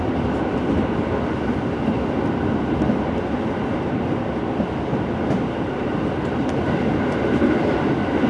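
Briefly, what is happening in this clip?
JR Central 373 series electric multiple unit running at speed, heard from inside the car: a steady rumble of wheels on rail with occasional light clicks from the track, including a stretch through a tunnel.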